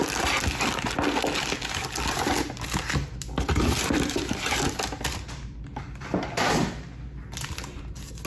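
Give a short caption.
A cardboard trading-card box being torn open and its foil card packs handled.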